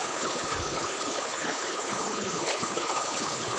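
Shallow rocky river running over and between stones: a steady, even rush of flowing water.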